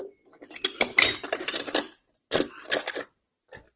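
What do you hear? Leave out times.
Metal clinks and knocks as a stainless-steel slip-wheel bracket is fitted by hand onto bolts through a boat's wooden transom.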